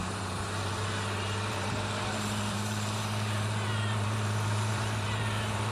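Farm tractor engine working hard under load as it drags a weight-transfer sled, a loud steady low drone that holds one pitch and grows a little louder partway through.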